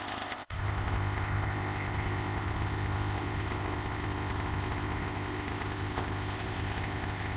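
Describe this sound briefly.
Agri King 2055 tractor's diesel engine running steadily.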